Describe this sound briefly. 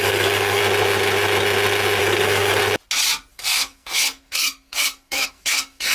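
Metal-cutting bandsaw cutting a 45-degree mitre through steel angle.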